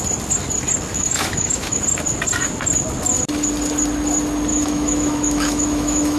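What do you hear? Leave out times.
Wood fire crackling with scattered sharp pops, over a steady, high, rapidly pulsing insect trill.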